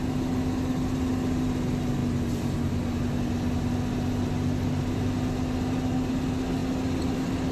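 Scania 113H truck's six-cylinder diesel engine running steadily with road noise, heard from inside the cab while driving. A steady hum throughout; the deeper tones under it fade about halfway through.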